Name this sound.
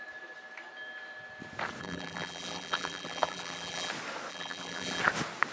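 wind bell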